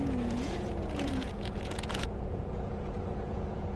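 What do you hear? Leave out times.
A dry instant-ramen block being broken up by hand and dropped into a pot.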